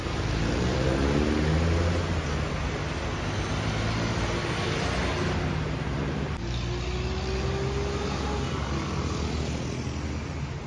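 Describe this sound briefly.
Steady road traffic on a busy multi-lane city street: car engines and tyre noise, with engine notes sweeping in pitch as vehicles pass.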